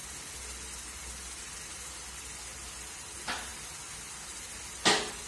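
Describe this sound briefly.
Ground beef frying in a nonstick pan, sizzling with a steady, fairly faint hiss.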